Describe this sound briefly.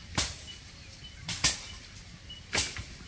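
Outdoor natural ambience.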